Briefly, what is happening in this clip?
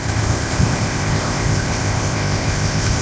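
Sheepshead fillets sizzling steadily in hot butter and oil in a cast iron skillet on medium-high heat, over a steady low hum.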